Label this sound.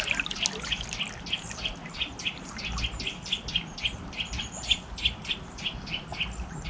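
birds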